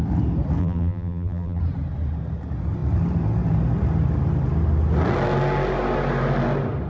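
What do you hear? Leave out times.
Two monster trucks' supercharged V8 engines racing around the circuit at full throttle, the engine note rising and falling with the throttle.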